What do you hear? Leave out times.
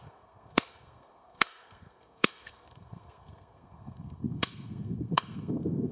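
Wooden baton striking the back of a hatchet head driven into a log to split it.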